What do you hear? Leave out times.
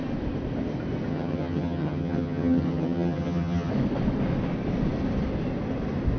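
A double-stack container train's well cars rolling past: a steady rumble of steel wheels on the rails with rhythmic clacking as the trucks pass, swelling and easing slightly as the cars go by.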